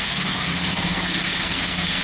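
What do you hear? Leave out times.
Brinjal curry sizzling in an aluminium kadai just after a little water has been added.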